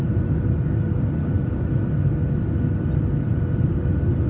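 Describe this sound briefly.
Cabin noise of a Boeing 737-900ER airliner on approach: the steady rushing rumble of its engines and airflow heard through the fuselage, with a steady droning hum running through it.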